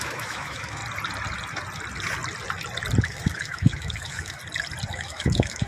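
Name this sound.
trickling water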